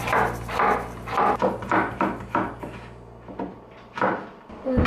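Kitchen knife chopping a carrot into julienne strips on a wooden cutting board: a regular run of knife strikes, about three a second, that slows and fades after about three seconds. A single louder knock comes near the end.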